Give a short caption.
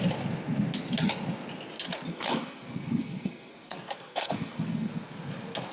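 Bicycle ridden up a steep climb, with a low uneven rattle and a dozen or so irregular sharp clicks.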